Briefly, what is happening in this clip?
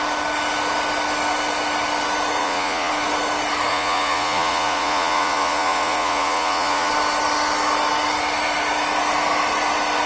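Handheld electric heat gun running steadily, its fan blowing hot air with a constant motor whine. It is heating vinyl wrap film around a car's fuel filler door.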